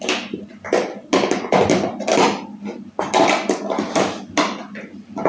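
Toner being applied to the face: a quick series of about a dozen short hissy swishes, roughly two a second.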